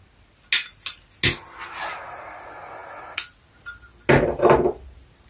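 Steel tweezers clicking and scraping in a paracord bracelet's weave as a cord end is tucked in: a few sharp clicks in the first second and a half, a soft rubbing of cord, then a louder clatter of handling about four seconds in.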